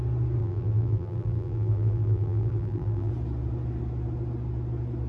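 Steady low hum with a few fainter overtones, unchanging throughout.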